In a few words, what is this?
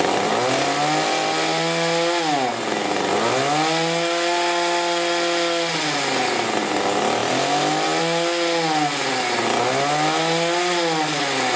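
tiller engine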